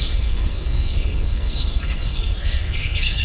Thuin, Belgique - Birds in the forest
Eurasian Blackcap, Common Chaffinch, Blackbird, Robin, juvenile Great Tit.
Thuin, Belgium